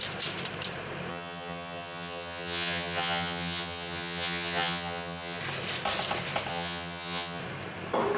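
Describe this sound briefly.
Scattered small taps and light rustles as a glass bottle and a foil-lined tray are handled with plastic-gloved hands, over a steady low hum.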